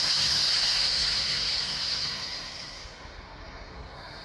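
Compressed air hissing out of a stopped passenger train's pneumatic system. The hiss is loudest at the start and fades away about three seconds in, over a faint low hum.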